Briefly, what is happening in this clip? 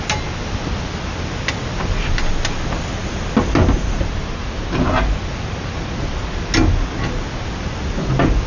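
Irregular metallic clicks and knocks as black metal panels and mesh grill inserts of a cube camping table set are handled and set into its frame, over a steady hiss of wind and rain.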